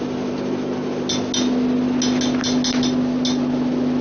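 Feeding tongs clicking: about nine light, sharp clicks and clinks in a burst starting about a second in, over a steady low hum.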